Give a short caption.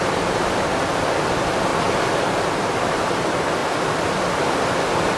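River rapids rushing: a loud, steady noise of white water flowing over rocks.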